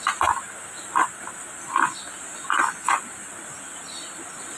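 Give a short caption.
A person chewing hard chalky lumps close to the microphone.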